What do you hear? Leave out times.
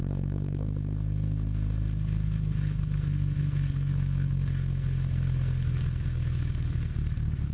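The 1959 Triumph TR3A's four-cylinder engine running at low revs as the car is driven slowly.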